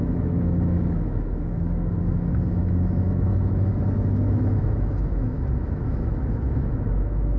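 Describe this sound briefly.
Mercedes-Benz W124 on the move: steady engine hum with tyre and wind noise, the engine note shifting a little as it drives.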